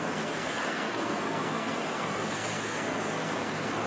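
Steady indoor ice-rink ambience during a hockey game: an even, loud wash of noise with a low hum underneath.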